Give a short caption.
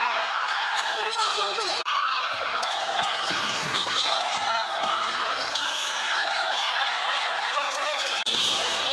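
A basketball bouncing on a gym floor during play, among the voices of players and spectators, echoing in a large hall.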